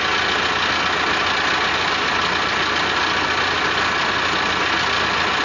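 Mahindra 8560 tractor's diesel engine running steadily while its loader holds a load.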